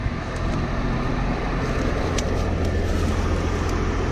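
Diesel engine of a tracked forestry machine running steadily close by, a constant low drone, with a few light clicks over it.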